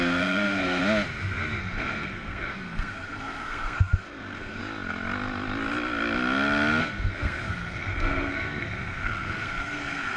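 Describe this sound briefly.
A Honda MX2 motocross bike's engine revving hard and backing off again and again.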